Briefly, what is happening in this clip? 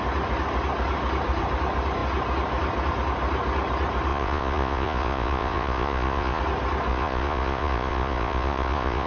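Scania LBS141 truck's 14-litre V8 diesel engine idling steadily, an even low pulsing rumble that does not change.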